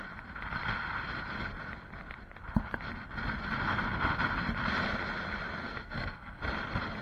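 Wind buffeting the microphone of a moving body-worn camera: uneven rumbling noise that swells and dips, with one sharp knock about two and a half seconds in.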